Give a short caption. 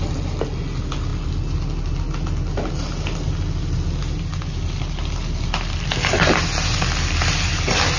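Boiled potatoes and spices frying in mustard oil in a metal kadai, a steady sizzle with scattered light clicks.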